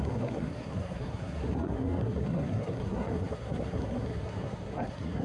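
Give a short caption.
Vintage tractor engines running under load as they pull ploughs through the field, with wind buffeting the microphone.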